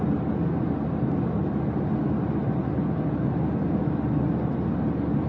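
Steady low drone of jet airliner cabin noise, even and unchanging.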